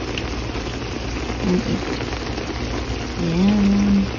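Sliced mushrooms and onions boiling in their own liquid in a pan: a steady bubbling hiss as the water cooks off.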